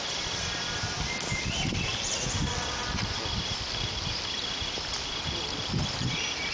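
Outdoor ambience by the water: a faint steady high insect drone, a few short chirps, and soft low thumps of wind or handling on the microphone. It cuts off abruptly near the end.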